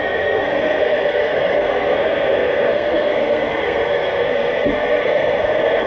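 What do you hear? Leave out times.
Steady underwater hiss picked up through a GoPro's waterproof housing, with a few faint clicks.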